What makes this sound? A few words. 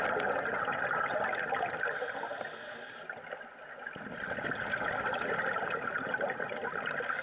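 scuba bubbles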